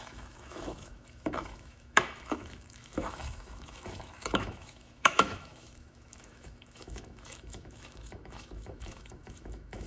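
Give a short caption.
A spoon stirring sticky glutinous rice through brown-sugar syrup in a stainless steel pot.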